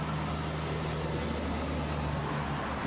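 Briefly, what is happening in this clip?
Steady low engine hum of a motor vehicle running nearby over a constant background hiss.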